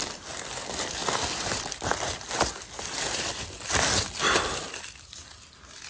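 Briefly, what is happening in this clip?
Dry forest-floor litter crackling and rustling as it is disturbed.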